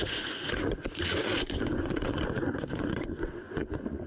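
Action camera in a waterproof housing underwater beneath river ice, picking up a loud, muffled rumble with many irregular sharp knocks as the housing is handled and bumps about in the ice hole.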